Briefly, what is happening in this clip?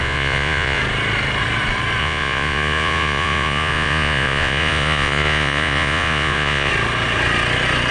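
2019 Suzuki KingQuad 750 ATV's single-cylinder engine running steadily as the quad rides along a dirt trail, with a few brief knocks.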